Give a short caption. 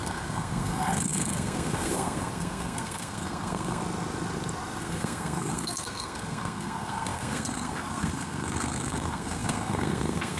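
Domestic cat purring steadily close to the microphone, the purr rising and falling in level, with a few brief rustles of bedding as it shifts.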